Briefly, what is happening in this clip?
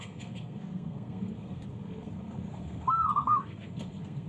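Zebra dove (perkutut) cooing.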